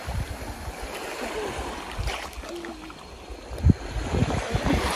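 Shallow sea water washing and lapping at the shoreline, over a low, uneven rumble, with a sudden thump about four seconds in.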